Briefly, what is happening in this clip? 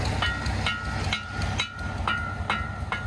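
Steel shovel struck again and again against the steel dump bed of a công nông truck.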